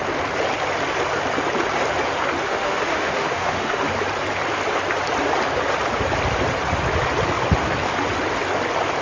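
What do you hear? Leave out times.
Small trout stream rushing and splashing over rocks: a steady, unbroken rush of running water.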